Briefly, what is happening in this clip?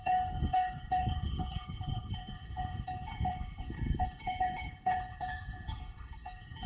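Several cowbells on grazing cattle clanking irregularly, each clank ringing on at its own pitch, over a low, unsteady rumble.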